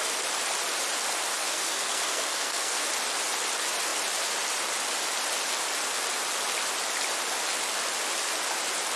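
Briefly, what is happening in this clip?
Rain falling steadily: an even, unbroken hiss, mostly high with little low rumble.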